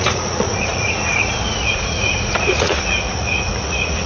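Steady high-pitched drone of insects, with a few knocks and clunks as gear is set into a travel trailer's exterior storage compartment; the loudest knock comes a little under three seconds in.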